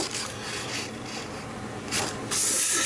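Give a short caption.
Glossy magazine pages being turned by hand and pressed flat: a faint paper rustle.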